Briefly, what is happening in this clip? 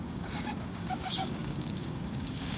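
A broom sweeping fallen leaves on asphalt.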